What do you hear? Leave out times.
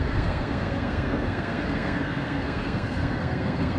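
A freight train rolling past at a steady speed: continuous, even wheel-on-rail noise from the passing cars.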